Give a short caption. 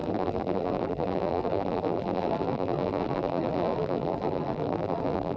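Wind buffeting the microphone of a motorcycle at road speed, with the low drone of a Yamaha TZR250's two-stroke engine underneath, its pitch shifting a few times.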